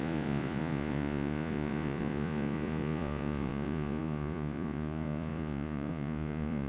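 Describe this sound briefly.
Daejeon Subway Line 1 train pulling out of the station and accelerating away. Its traction motors give a rising whine over the rumble of the wheels.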